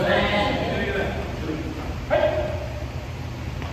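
Badminton players' voices calling out across a gymnasium, with a sudden loud shout a little over two seconds in. A steady low hum runs underneath, and there is a light tap near the end.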